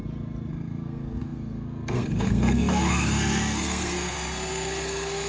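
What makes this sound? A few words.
miter saw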